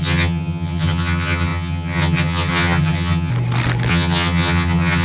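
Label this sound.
plastic wrap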